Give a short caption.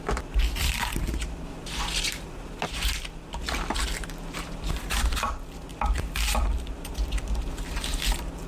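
Gloved hands mixing a seasoned cucumber side dish in a glass bowl, a faint crinkling and squishing.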